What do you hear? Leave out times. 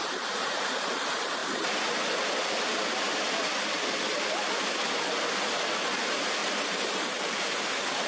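Niagara Falls: a loud, steady rush of water plunging over the brink and crashing into the river below.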